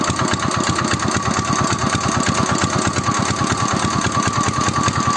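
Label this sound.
diesel engine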